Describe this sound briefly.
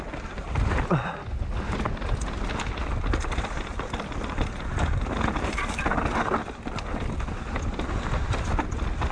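Mountain bike ridden down a dry dirt singletrack: knobby tyres rolling and scrabbling over dirt, the bike clattering over bumps, with wind rumbling on the camera's microphone.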